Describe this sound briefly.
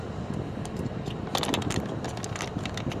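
Car rolling slowly, heard from inside the cabin: a steady low hum.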